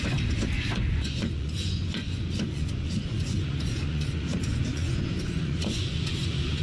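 Large kitchen knife chopping on a cutting board and griddle: irregular sharp knocks, about one or two a second, over a steady low rumble of street traffic.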